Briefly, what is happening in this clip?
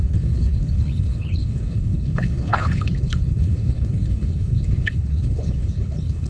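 Water splashing and dripping as a person wading chest-deep lifts and works a wet gill net.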